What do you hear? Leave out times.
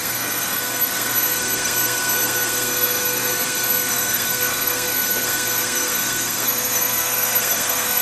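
Dremel rotary tool in a miniature plunge-router base running steadily with a high whine as it routes out an Abalam (laminated abalone) fretboard inlay, mixed with a shop vacuum sucking up the pearl dust at the cut.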